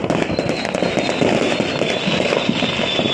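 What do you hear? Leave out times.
Many fireworks going off at once: a dense, unbroken run of overlapping pops and bangs with crackle, none standing out above the rest.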